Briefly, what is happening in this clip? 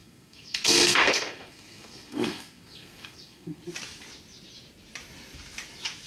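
Airsoft shotgun shots at a 9H tempered-glass screen protector.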